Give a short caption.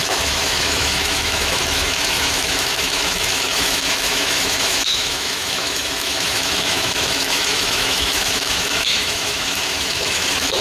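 Chicken wings sizzling steadily in hot oil in a nonstick frying pan, with a few short clicks of the silicone tongs against the pan as the pieces are turned.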